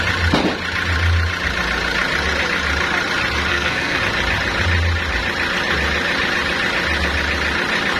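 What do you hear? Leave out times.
Sawmill engine running steadily at idle while the log is positioned.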